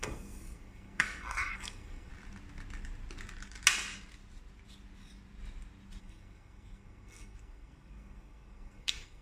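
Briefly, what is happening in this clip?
Hand-handling sounds: scattered clicks and cardboard rustling as a capsule sleeve is opened.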